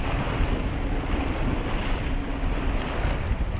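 Wind buffeting the microphone over the steady rush of sea water aboard a sailing yacht, a continuous noisy rumble that is strongest in the low end.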